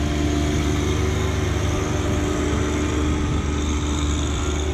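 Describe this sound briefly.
John Deere 1025R subcompact tractor's three-cylinder diesel engine running steadily.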